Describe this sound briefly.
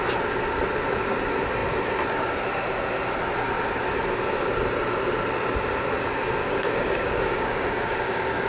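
A steady background hum with a few level tones runs throughout, like a fan or distant machinery.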